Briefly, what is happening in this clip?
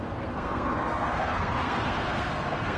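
Road traffic: cars passing one after another, the noise swelling and fading with each pass over a steady background hum.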